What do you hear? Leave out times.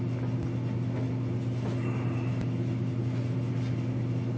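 Steady low hum in the room, with a few faint soft clicks and a brief rustle as white styrene kit parts are pressed together by hand.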